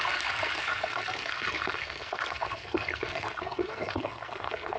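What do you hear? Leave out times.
Hot cooking oil in an iron karahi sizzling and spitting violently after ice cream is dropped in.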